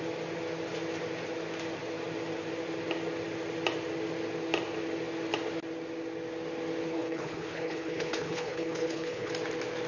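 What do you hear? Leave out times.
A steady low mechanical hum.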